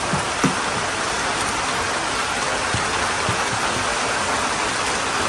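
Steady rain falling: an even hiss with a few faint ticks.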